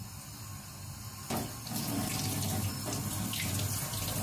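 Kitchen tap running into a stainless steel sink, the water splashing over hands rinsing a sardine. It starts suddenly about one and a half seconds in.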